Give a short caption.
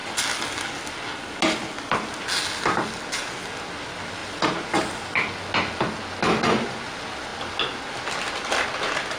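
Diced chicken sizzling as it sautés in a stainless steel pan, stirred with a wooden spoon that scrapes and knocks against the pan at irregular moments.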